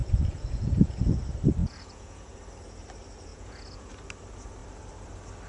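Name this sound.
insect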